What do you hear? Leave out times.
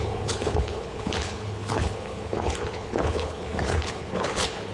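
Footsteps of people walking in sneakers on the hard floor of a tunnel.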